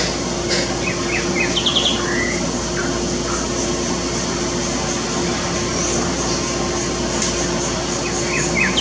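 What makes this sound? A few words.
saltator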